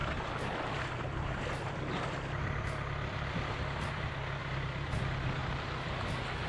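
Diesel engine of a John Deere utility tractor running steadily under load as it pulls a loaded jet ski trailer out of the water.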